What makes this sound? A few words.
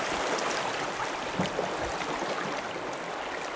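river rapid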